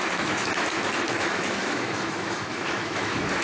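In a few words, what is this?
applause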